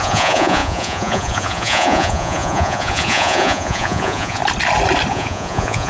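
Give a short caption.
Muddy pond water being bailed out with a plastic bucket.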